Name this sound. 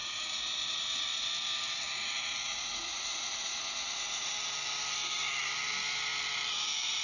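toy motor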